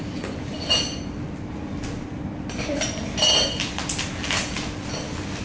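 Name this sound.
packaging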